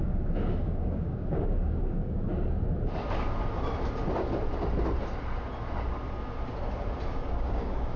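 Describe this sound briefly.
Kintetsu limited express train running, heard from inside the car: a steady rumble with the wheels clicking over rail joints.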